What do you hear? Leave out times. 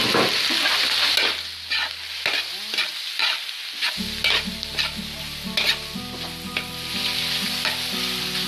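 Diced boiled pork and chicken with onions sizzling in a metal wok while a metal spatula stirs, scraping and clicking against the pan many times.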